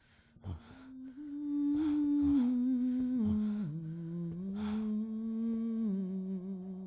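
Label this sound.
humming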